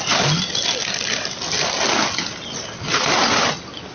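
Rustling and flapping handling noises, three short louder ones about a second apart, the last the loudest, fading out near the end.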